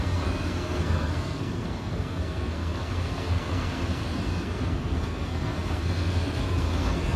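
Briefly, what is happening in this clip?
Freight train of autorack cars rolling past, a steady rumble of steel wheels on the rails that holds at the same loudness throughout, with faint high squeals now and then.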